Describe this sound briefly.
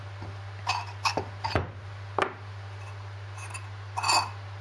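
Metallic clinks and knocks of a steel Land Rover half shaft and its parts on a steel workbench, about seven irregular strikes, some ringing briefly, over a steady low hum.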